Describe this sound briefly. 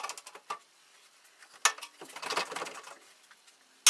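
Scattered knocks, clicks and rattles of an aluminum boat live well and its hinged lid being handled and shifted by hand.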